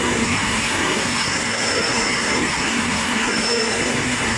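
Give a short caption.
Canister vacuum cleaner running steadily, a continuous motor hum and whine, with its floor brush being pushed over a rug.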